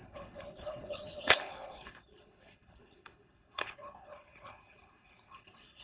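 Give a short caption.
Wild birds chirping in short, high, repeated notes.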